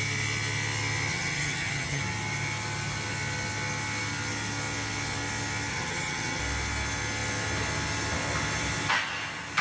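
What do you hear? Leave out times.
Multi-blade stone mosaic cutting machine running steadily: a low motor hum under a high, even whine.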